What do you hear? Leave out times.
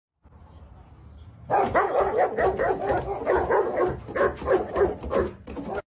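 Dogs barking.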